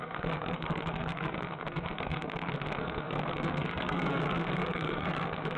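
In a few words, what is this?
luge cart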